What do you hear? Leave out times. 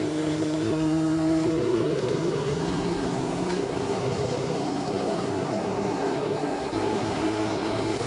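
Pickup truck engine at full throttle pulling a weight sled.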